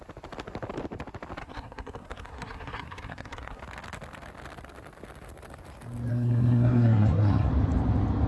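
Car driving on the highway: uneven road and wind noise. About six seconds in, a much louder steady low hum comes in and holds.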